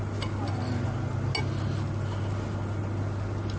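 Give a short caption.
Knives and forks clicking and scraping on plates as people eat.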